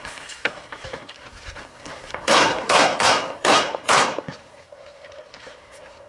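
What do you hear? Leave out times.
Handgun fired in quick strings of shots at a USPSA stage, with steel targets clanging and ringing on some of the hits.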